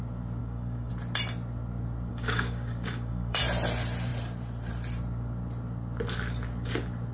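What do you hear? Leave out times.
Silver shot being scooped with a metal spoon from a stainless steel bowl and tipped into a shot basket.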